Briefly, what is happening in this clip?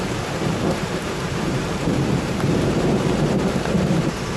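Rolling thunder over steady rain.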